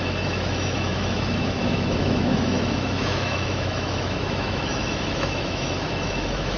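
A steady mechanical hum with a faint high whine over it, and a brief knock about six and a half seconds in.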